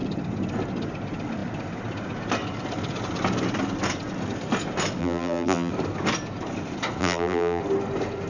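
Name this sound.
diesel train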